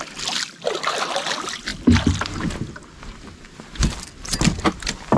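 A fish spear plunged into shallow water from a boat, with splashing water for a few seconds, then several sharp knocks against the boat about three and a half seconds in.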